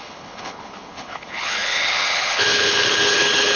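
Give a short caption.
Cordless drill spinning up with a rising whine.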